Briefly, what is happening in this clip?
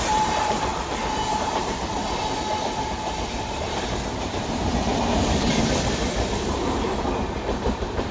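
Electric-hauled express train with LHB coaches running through a station at speed.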